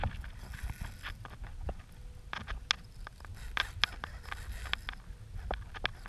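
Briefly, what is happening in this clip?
Irregular sharp clicks and knocks of a fishing rod and baitcaster reel being worked while a hooked fish is fought from a kayak, over a low rumble of wind and water on the camera.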